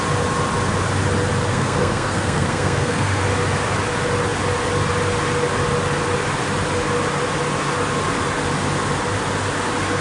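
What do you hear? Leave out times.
Drying blowers of a Rohé California C45 E2 rollover car wash running. A steady rush of air with a faint, constant mid-pitched hum.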